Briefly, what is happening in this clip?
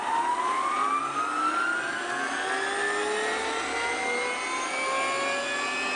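Large-scale RC helicopter's drive spooling up on the bench.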